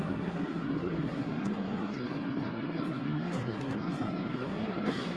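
Steady low rumble of a heavy truck moving slowly past close by in city traffic.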